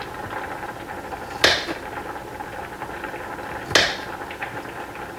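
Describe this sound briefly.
Kitchen knife chopping a peeled carrot into small discs, each cut ending in a sharp knock.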